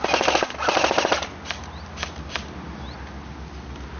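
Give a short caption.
Airsoft gun firing full-auto in short bursts, each a fast rattle of shots.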